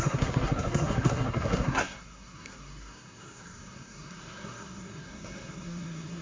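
Motorcycle engine and exhaust running loud with a rapid, even pulsing beat for about two seconds, then dropping off abruptly to a much quieter low rumble that slowly grows louder toward the end.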